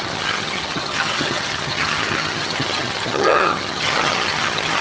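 Steady rush of running water, with a short voice calling out briefly about halfway through.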